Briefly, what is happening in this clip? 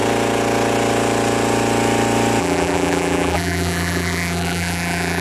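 Engine-driven inflator fan running steadily, blowing cold air into a hot air balloon envelope during cold inflation.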